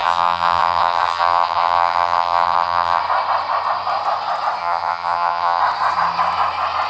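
HO scale Broadway Limited steam locomotive's sound decoder playing steam chuffing through its small onboard speaker as the train runs, a rapid, even chuff.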